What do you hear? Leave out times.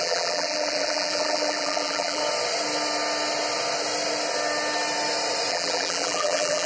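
CNC wood router carving into a wooden board.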